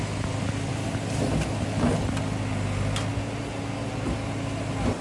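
Backhoe loader's diesel engine running steadily with a low hum, a few faint knocks over it; the hum cuts off about five seconds in.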